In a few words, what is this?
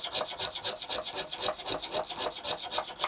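hand plane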